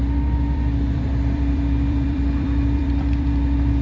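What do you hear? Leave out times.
Heavy engine idling steadily, a constant unchanging drone.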